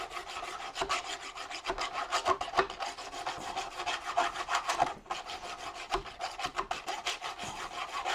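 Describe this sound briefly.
Hand-held round file rasping back and forth in a tight metal pin hole in the tank's suspension, in rapid strokes, enlarging the bore so the pin goes through loose.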